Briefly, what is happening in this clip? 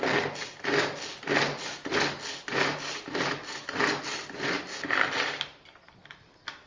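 Hand-pulled string mini chopper chopping onion pieces.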